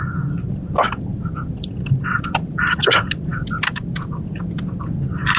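Small scattered clicks and light scrapes of a plastic spudger working a ribbon-cable connector loose on an Xbox Series X board, the loudest click about two and a half seconds in. A short rustle of handling near the end.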